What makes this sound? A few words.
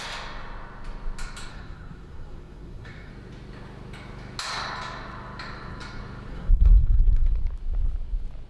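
farm animals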